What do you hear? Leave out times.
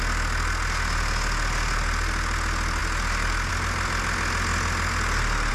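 John Deere 3650 tractor's six-cylinder diesel engine idling steadily.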